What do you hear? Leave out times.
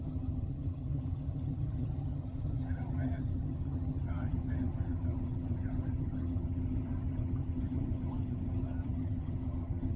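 A car engine running at a steady idle.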